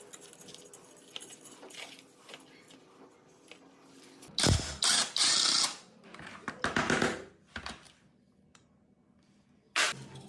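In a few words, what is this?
impact wrench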